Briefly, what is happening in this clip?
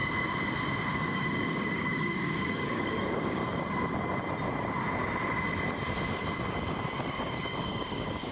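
F-16 Fighting Falcon's single jet engine running as the fighter lands and rolls out on the runway: a steady, loud rumble with a high whine.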